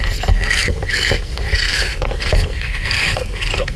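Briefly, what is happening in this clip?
Losi Micro 1:24 rock crawler crawling over rocks and gravel: its small electric drive whirs while its tyres and chassis clatter on the stones in irregular clicks and knocks.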